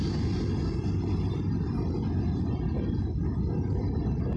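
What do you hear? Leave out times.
Freight cars of a BNSF manifest train rolling past, a loud, steady rumble of wheels on rails.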